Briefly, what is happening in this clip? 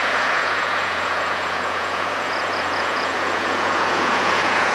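Highway traffic passing one vehicle after another, each swelling and fading, over the steady low drone of a Hino 500 diesel truck's engine that grows louder as the truck draws near.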